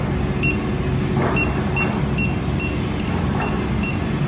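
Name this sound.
barcode scanner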